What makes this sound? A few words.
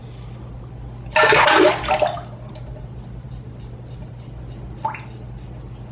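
safety razor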